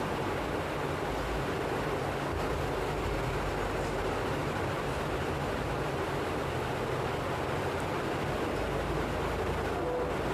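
Steady background noise, an even hiss without distinct events; the opening of the cardboard box leaves no clear tearing or crinkling in it.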